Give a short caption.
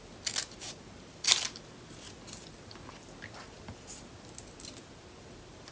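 Small scissors snipping white cardstock away from under a cluster of paper embellishments: faint, short snips in scattered little runs with pauses between.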